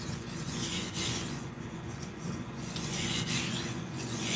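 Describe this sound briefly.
A HAP40 steel knife blade being stroked back and forth on a wet 5000-grit whetstone with a slurry built up: a soft, steady scraping hiss that swells and eases with the strokes.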